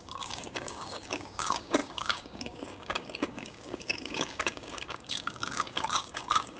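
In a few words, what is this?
chewing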